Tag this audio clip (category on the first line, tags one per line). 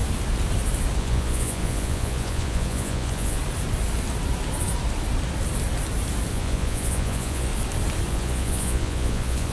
Soundscapes > Nature
AV2
dji